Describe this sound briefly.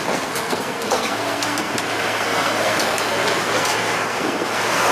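Ride noise from an open carriage of a tourist mini road train on the move: a steady rumble with many small rattles and clicks throughout.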